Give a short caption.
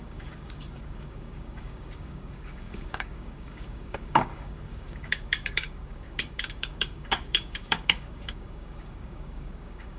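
A spoon clinking against a tall drinking glass as powdered kombucha is mixed into water: scattered light taps.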